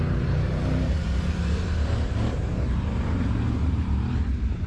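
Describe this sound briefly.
ATV engine running under way, its pitch rising and falling again and again as the throttle is opened and eased, over a steady low drone.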